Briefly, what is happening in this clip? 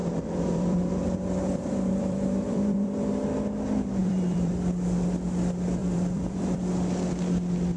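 Ski boat's inboard engine opening up hard from idle to pull a water skier out of the water.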